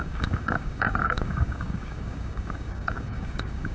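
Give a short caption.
Footsteps crunching over broken tiles, glass and rubble.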